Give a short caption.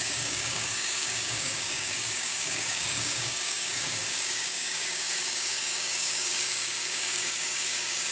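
Mori Seiki SH-503 horizontal machining center running inside its enclosure, with a steady hiss of coolant spray.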